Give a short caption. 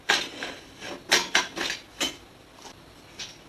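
Metal slotted-angle shelf bars clanking together as they are handled and sorted.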